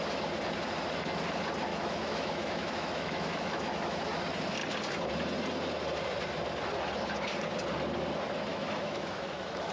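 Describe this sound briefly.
Off-road recovery truck driving slowly over a rocky trail: a steady engine and drivetrain drone with rattles and sharp knocks from the truck and its recovery gear.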